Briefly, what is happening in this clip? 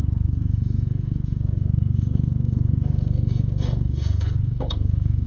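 Screwdriver clicking and scraping against the metal burner tube and gas valve assembly of an Atwood RV water heater, over a low rumble.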